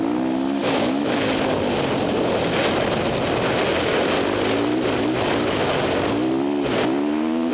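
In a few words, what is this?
dirt bike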